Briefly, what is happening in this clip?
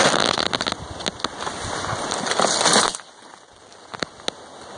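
A bobcat digging with its paws in rotten stump wood and loose soil: irregular scratching, scraping and crackling of wood debris.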